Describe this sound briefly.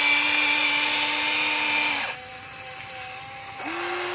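Electric motors of a toy-scale RC excavator whining as the boom, arm and bucket work. The pitch steps up and down as different functions start and stop.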